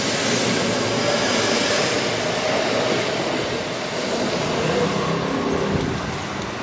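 Kintetsu 1026-series VVVF electric commuter train passing through a station at speed: a loud, steady running noise of wheels on rail. About five and a half seconds in it cuts off abruptly to quieter train noise.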